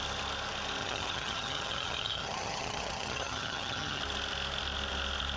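An engine running steadily at a constant speed, with a low pulsing throb.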